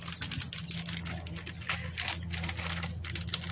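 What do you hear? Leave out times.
Crinkling of a plastic cheese wrapper and light clicks of a knife blade as a block of cheese is sliced on the wrapper against a tiled counter, over a low steady hum.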